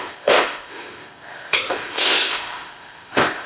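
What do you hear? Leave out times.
Mini hockey sticks knocking against the floor and the ball or puck during play.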